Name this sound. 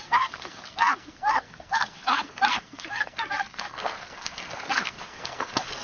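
duck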